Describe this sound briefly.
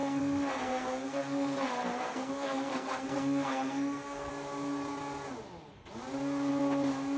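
A grass-cutting machine's motor runs under load, its pitch wavering up and down as it cuts through grass.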